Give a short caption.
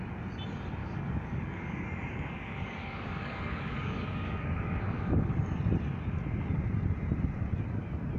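Wind buffeting the microphone in irregular gusts, loudest in the first part, over steady traffic noise; later two passing engines swell and fade.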